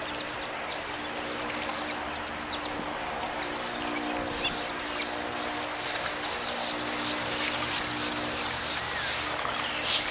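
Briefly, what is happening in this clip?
Black-bellied whistling duck ducklings peeping: scattered high, short peeps.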